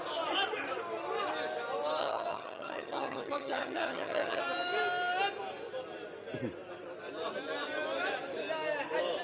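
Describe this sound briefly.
A crowd of listeners at a live Quran recitation calling out and chattering in many overlapping voices, the audience's acclaim after a recited verse.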